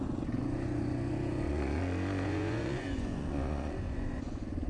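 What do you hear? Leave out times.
Motorcycle engine running under way on gravel.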